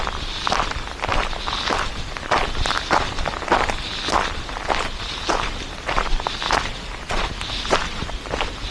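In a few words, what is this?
footsteps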